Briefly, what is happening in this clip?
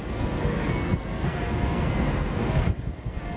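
Steady rumble of the ferry Tachibana-maru's engines and the churning of its propeller wash, heard from the open deck as the ship gets under way.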